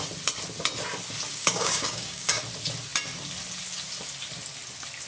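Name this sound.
frying pan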